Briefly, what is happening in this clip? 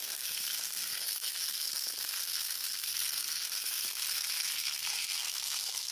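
Whole small chickens deep-frying in a pot of hot oil: a steady sizzle of bubbling oil with a few faint pops.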